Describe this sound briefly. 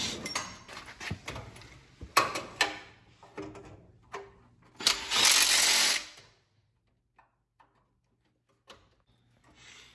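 Hand tools and metal parts clicking, clinking and knocking as a mechanic works under a truck on a creeper.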